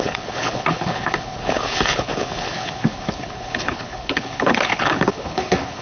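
A person moving about on dry, leaf-strewn ground: scattered footsteps, rustling and light clicks, busiest about four and a half seconds in.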